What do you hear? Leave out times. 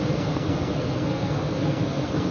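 Steady in-cabin noise of a Chevrolet Tahoe rolling slowly with its engine running: an even low rumble with no distinct knocks or changes.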